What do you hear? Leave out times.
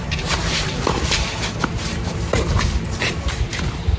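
Tennis warm-up rally.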